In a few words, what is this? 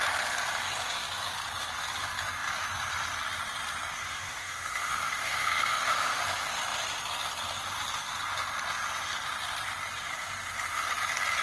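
toy train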